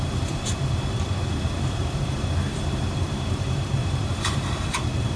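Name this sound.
hum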